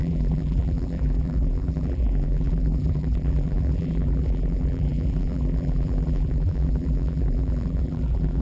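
Large V-twin touring motorcycles cruising, their engines giving a steady low rumble at even speed, picked up along with wind by a camera on a following bike.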